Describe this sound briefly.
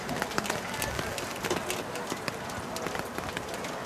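Outdoor soccer-match ambience: distant, indistinct voices of players and spectators calling out over a steady background noise, with scattered short clicks and taps.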